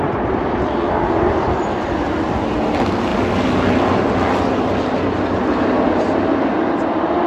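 A field of short-track race trucks racing around an oval under green, their engines making a loud, steady din.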